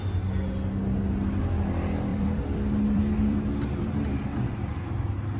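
A motor engine running steadily with a low hum, and a single knock near the end.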